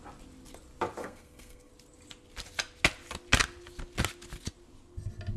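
A tarot deck being handled and shuffled by hand: a string of sharp card clicks and snaps, irregularly spaced, with a low muffled rumble near the end.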